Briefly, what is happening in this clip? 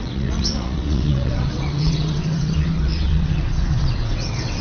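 Small birds chirping again and again over a low steady rumble.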